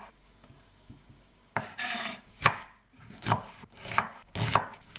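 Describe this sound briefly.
Kitchen clatter: utensils, dishes and pans clinking and knocking at an irregular pace during food preparation, some strikes ringing briefly, over a faint steady hum.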